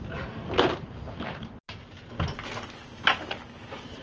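A wooden gate and door being opened: a few short clicks and knocks with soft rustling between them.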